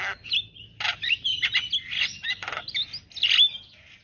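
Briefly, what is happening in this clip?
Male Javan myna singing: a fast, continuous babble of chattering clicks, harsh notes and short whistles.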